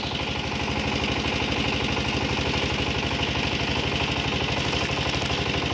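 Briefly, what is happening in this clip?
Engine driving a hydraulic log splitter, running steadily with an even, fast pulse, as the ram pushes logs through the splitting wedge.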